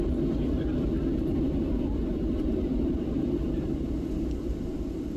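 Cabin noise of a Boeing 737-700 taxiing: a steady low rumble from its CFM56 turbofan engines at taxi power, easing a little near the end.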